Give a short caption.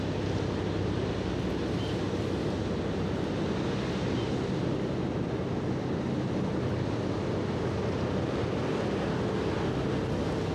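Wind buffeting the microphone over open water, with the wash of waves and a boat's wake and a steady low engine hum from a passing vessel.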